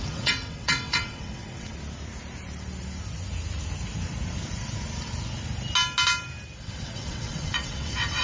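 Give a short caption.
Butter and chopped onions sizzling on a large flat iron griddle (tawa), with a steel spatula striking and scraping the iron.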